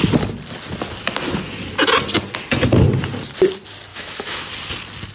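Cardboard carton and bubble wrap being handled as a wrapped fry-pan box is pulled out: cardboard scraping and bubble wrap crinkling in irregular clicks and rustles. A dull thump comes about two and a half seconds in, and the handling grows quieter near the end.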